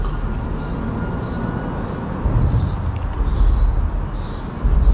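Outdoor ambience: a low rumble that surges up a few times, with a small bird chirping over and over, high-pitched. A single sharp click comes about three seconds in.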